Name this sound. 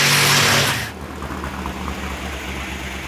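car engine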